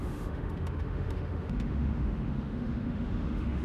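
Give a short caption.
Car driving, heard from inside the cabin.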